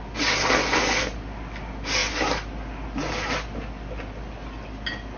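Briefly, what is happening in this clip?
A person slurping udon noodles.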